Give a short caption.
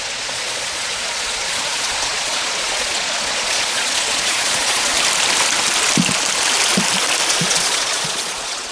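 Forest creek rushing over rocks, a steady rush of water that grows louder as it is approached.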